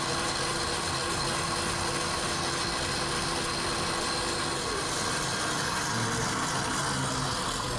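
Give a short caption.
Stand mixer running on high speed, its wire whisk beating egg whites and sugar into meringue.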